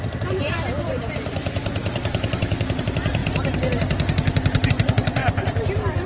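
A boat engine running with a rapid, steady chugging, growing louder from about one and a half seconds in as it draws near.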